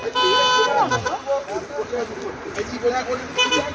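A vehicle horn: one steady toot of about a second, then a second, shorter toot near the end.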